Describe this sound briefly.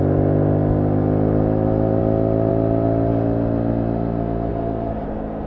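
Zontes U1 125 engine through its stock exhaust, heard from on board while riding.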